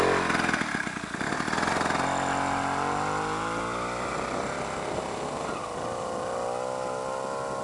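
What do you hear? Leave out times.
Motorized bicycle's small frame-mounted engine, fitted with a boost bottle, running under way.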